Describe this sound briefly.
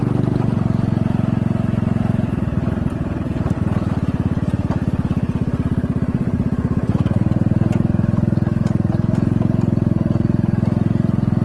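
Motorcycle engine running steadily while riding, with a fast even pulse to its note.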